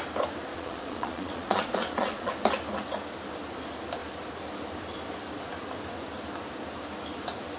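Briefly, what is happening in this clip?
A spoon beating thick ground moong dal batter in a glass bowl, whipping it to lighten it: quick rhythmic strokes in spells, broken by short pauses.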